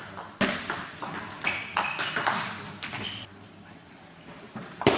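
Table tennis ball clicking sharply off the bats and the table during a rally, echoing in the hall. A loud strike comes about half a second in and several more follow over the next few seconds. After a pause of about a second and a half, another sharp hit comes near the end.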